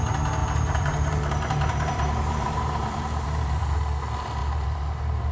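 Mirage volcano attraction erupting: a loud, steady deep rumble as gas fireballs burst from the top of the artificial volcano, easing slightly near the end.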